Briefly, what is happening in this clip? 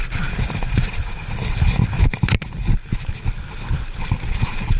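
Mountain bike descending a steep, loose dirt trail, heard from a camera worn by the rider: a constant low rumble of tyres on dirt with frequent, irregular sharp clunks and rattles of the bike's frame, chain and suspension over bumps.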